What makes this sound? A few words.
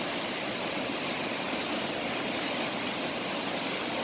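dam spillway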